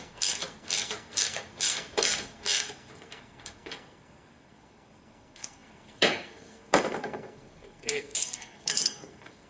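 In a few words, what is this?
socket ratchet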